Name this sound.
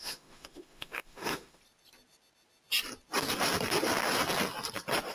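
rustling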